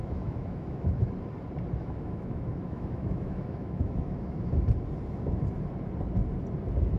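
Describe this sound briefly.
Low, steady rumble of a car driving at road speed: tyre and road noise with the engine beneath, heard from inside the cabin.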